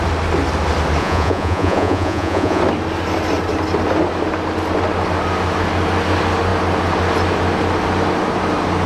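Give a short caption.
Crawler bulldozer's diesel engine running under load while pushing dirt and rock, its engine note dropping and rising several times as the load changes, with scattered knocks over the noise of the work.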